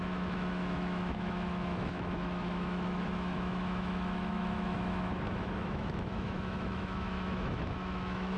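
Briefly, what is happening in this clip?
Tandem paramotor trike's engine and propeller running hard through the takeoff run and climb-out, a steady loud drone with wind rushing on the microphone.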